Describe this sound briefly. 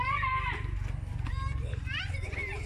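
A group of young children at play, shouting, squealing and laughing as they run and dodge.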